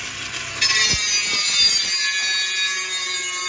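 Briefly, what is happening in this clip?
Angle grinder with an abrasive disc grinding the cracked lip of an aluminium alloy sport rim, cleaning the metal before it is welded.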